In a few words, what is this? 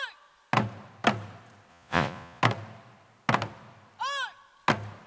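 buk drum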